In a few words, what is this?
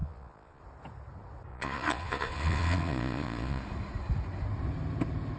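car engine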